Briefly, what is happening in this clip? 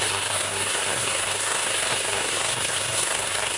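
Microcosm M12 miniature single-cylinder gas engine running at a steady speed.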